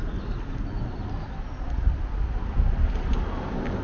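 Outdoor background noise: a low, uneven rumble with a few faint clicks about three seconds in.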